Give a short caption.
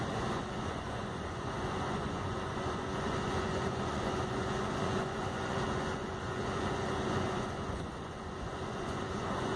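Volvo B8RLE bus's diesel engine and driveline running, heard from inside the passenger saloon as a steady drone with a constant hum and higher whine over an even rumble.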